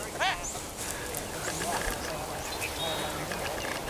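A single sharp click, then a short animal call with arching pitch just after it, over a faint outdoor background.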